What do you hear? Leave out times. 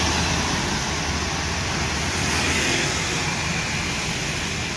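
Busy road traffic with buses and cars passing, a steady mix of engine rumble and tyre noise.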